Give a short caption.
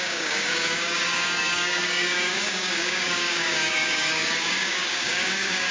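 Racing hot saw (a heavily modified high-powered chainsaw) running at full throttle as it cuts through a log, its engine note wavering under load.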